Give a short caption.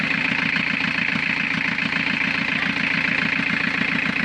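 Toyota 2C four-cylinder diesel engine idling steadily with its timing belt uncovered: a test run after a water pump replacement, with the engine running evenly.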